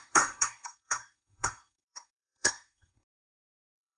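A computer mouse clicking: about eight short, sharp clicks at uneven spacing over the first three seconds.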